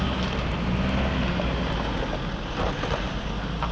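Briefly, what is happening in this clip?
Land Rover Defender's engine running at low revs as it crawls over rock, with sharp knocks and cracks from the tyres on stones.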